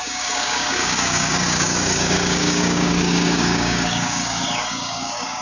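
A motor vehicle passing on the road: engine hum and road noise that swell to a peak about two seconds in, then fade away over the next few seconds.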